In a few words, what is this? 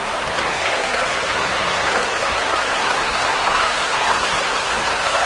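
running water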